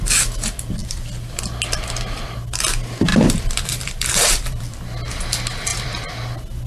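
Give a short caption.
Foil trading-card pack being torn open by hand and its wrapper crinkled: several sharp rips.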